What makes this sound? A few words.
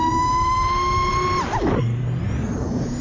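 racing drone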